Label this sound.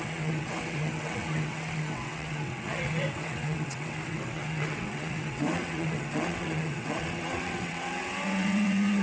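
car engine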